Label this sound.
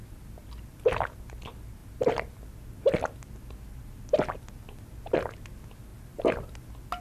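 gulping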